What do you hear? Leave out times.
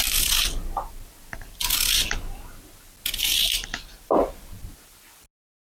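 Red onion sliced with a kitchen knife in the hand, without a board.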